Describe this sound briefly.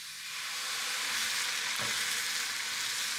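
Shredded cabbage and noodles sizzling in a frying pan.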